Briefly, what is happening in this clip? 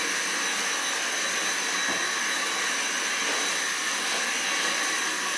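Cordless stick vacuum cleaner running steadily with a high whine.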